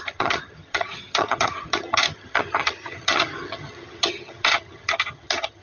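Sharp, irregular clicks and clacks of small magnetic black stones snapping against a flat steel plate and knocking on a hard tabletop as they are picked up and set down.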